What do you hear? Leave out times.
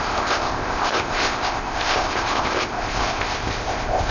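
Cotton fabric rustling and crumpling by hand as a lined zippered pouch is turned right side out, with scattered light clicks and taps.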